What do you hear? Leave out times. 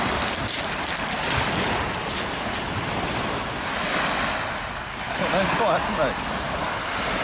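Waves washing on a shingle beach with wind on the microphone: a steady rushing noise.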